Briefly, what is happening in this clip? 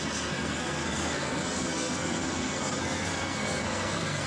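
Ford hatchback's engine changing pitch as it pulls away and drives along a street.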